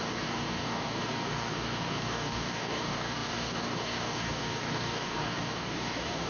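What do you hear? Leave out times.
Homemade band sawmill's gasoline engine running steadily under load as its band blade saws through a walnut log.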